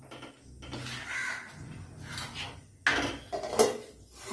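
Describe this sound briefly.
A silicone spatula stirring kheer, rice simmering in milk, in a metal kadai, with irregular scrapes and a few sharp knocks against the pan.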